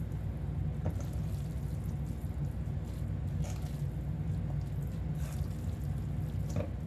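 Metal tongs tossing sauce-coated soba noodles in a stainless steel bowl: wet squishing with a few light clicks of the tongs against the bowl, over a steady low hum.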